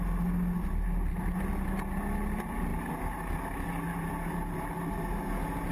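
Land Rover off-road racer's V8 engine running hard under load as it drives over a rough field track, its tone easing slightly and picking up again partway through.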